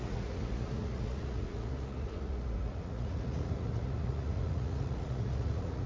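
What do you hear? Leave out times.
City bus engine running with a steady low rumble, heard from inside the cabin as the bus creeps along in traffic.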